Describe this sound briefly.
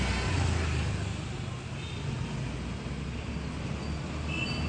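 Road traffic passing close by: vehicles go by one after another.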